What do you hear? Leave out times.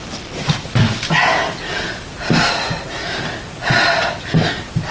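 A person breathing hard through a set of burpees and forward lunges, with four heavy huffing exhales and several thuds of feet and hands landing on the floor between them.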